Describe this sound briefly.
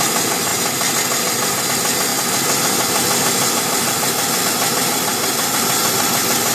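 Bandsaw running steadily with its blade resawing a block of Brazilian redwood into a thin veneer slice.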